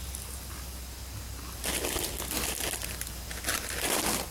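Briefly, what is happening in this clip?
Crinkly plastic snack packaging rustling in irregular bursts as a hand rummages through a bag of food.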